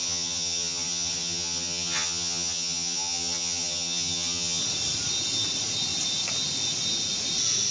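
Steady high-pitched chorus of forest insects, growing louder near the end, with a couple of faint knocks as bamboo poles are handled.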